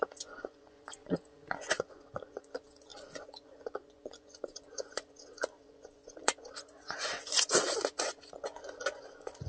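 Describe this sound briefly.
Close-miked chewing and crunching of fried crispy chicken and pork: many small mouth clicks.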